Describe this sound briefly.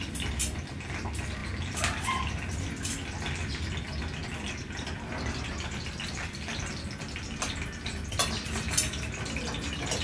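Dumplings frying in shallow oil in a small skillet: a steady sizzle broken by scattered sharp crackles and pops.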